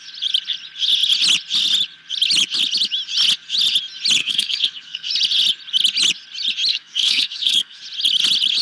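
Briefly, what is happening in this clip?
Juvenile ospreys calling from the nest: a rapid, continuous series of high, piercing chirps and whistles with only brief pauses.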